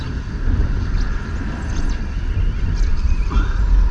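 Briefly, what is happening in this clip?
Wind buffeting a GoPro action camera's microphone: a steady low rumble over the wash of shallow sea water.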